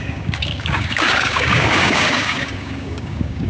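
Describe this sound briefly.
A wels catfish over two metres long thrashing at the water's surface beside a boat.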